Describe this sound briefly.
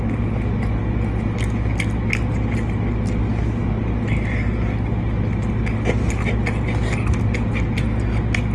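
Close-up eating of a McDonald's sandwich with lettuce: biting and chewing, heard as many small irregular mouth clicks and smacks over a steady low hum.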